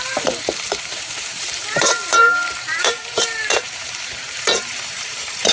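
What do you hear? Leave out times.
Kangkong (water spinach) sautéing in a large metal wok: a steady sizzle.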